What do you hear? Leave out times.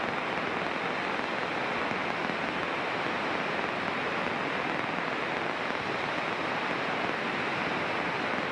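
Steady, even hiss on the Cessna 152's cockpit radio and intercom audio, with no transmissions and no clear engine note.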